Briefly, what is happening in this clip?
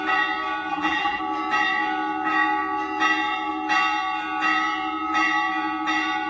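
Temple bells rung without pause during a Hindu aarti.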